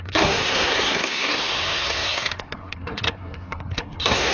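DeWalt 20-volt cordless impact wrench hammering on a wheel's lug nuts in two loud bursts, the first about two seconds long and the second starting near the end, with a run of sharp clicks between them.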